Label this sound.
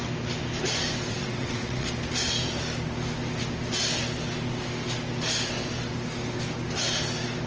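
breathing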